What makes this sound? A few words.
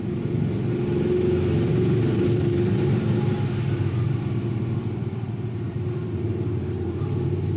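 vehicle engine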